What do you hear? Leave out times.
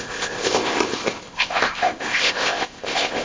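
Blue nitrile gloves being pulled on and worked down over the fingers: rubbery rubbing and rustling with many small, sharp clicks and snaps.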